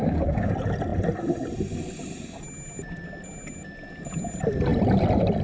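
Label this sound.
scuba bubbles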